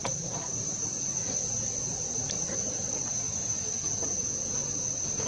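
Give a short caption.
Steady, high-pitched drone of an outdoor insect chorus.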